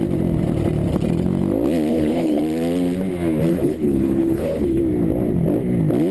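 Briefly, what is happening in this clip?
Dirt bike engine under hard riding, its pitch climbing and dropping over and over as the throttle is opened and shut and the gears are changed.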